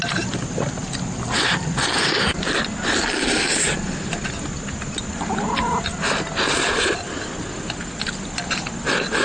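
Wooden chopsticks clicking and scraping against a ceramic bowl as the last rice and egg are eaten from the tipped-up bowl, with chewing and a few louder slurps about one and a half to three and a half seconds in.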